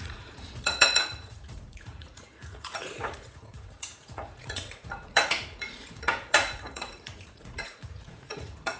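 Eating utensils knocking, clinking and scraping against dishes as food is scooped up quickly. The knocks come irregularly, with one ringing clink about half a second in.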